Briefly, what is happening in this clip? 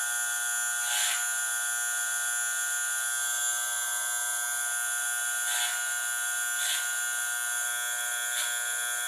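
Electric hair clippers running with a steady buzz while cutting a blunt line through straight wig hair, with a few brief louder moments along the way.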